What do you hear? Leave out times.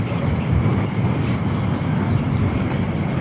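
Insects trilling in a steady, high-pitched drone, over a low rumble.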